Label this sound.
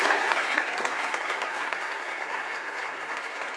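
audience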